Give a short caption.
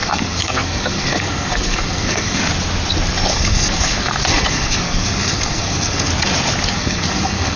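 A horse eating a frozen bran mash treat from a rubber feed pan: irregular crisp crunches and clicks as it bites and chews the frozen mash.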